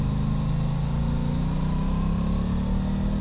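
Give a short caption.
Aprilia Tuono 660's parallel-twin engine pulling under acceleration.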